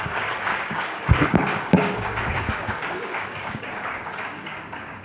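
Auditorium audience applauding, the clapping fading away toward the end. About one and a half seconds in, two sharp loud knocks close to the microphone stand out above the clapping.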